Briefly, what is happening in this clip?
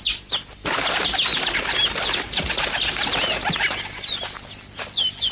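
Small birds chirping in quick runs of short falling chirps.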